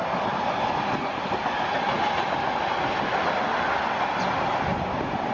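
Intermodal freight train wagons, flat cars carrying lorry trailers and containers, rolling past close by with a steady, continuous rolling noise.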